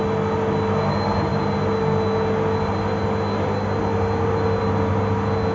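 Bosch BGS21X320 bagless canister vacuum cleaner running steadily, its bare hose end drawn over a plush teddy bear: rushing air with a steady mid-pitched whine.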